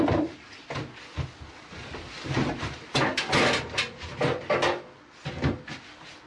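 Irregular knocks and clatter of wooden planks being handled and set down, with a busy run of knocks in the middle.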